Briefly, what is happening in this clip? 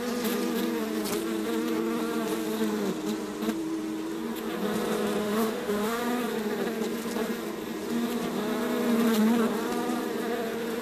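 A swarm of honeybees buzzing in a steady drone of many overlapping wingbeats.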